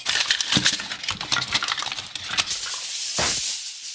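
Steel tape measure blade spilling out of its opened case, rattling and crinkling with many quick clicks as it is handled. About three and a half seconds in comes a short rushing hiss.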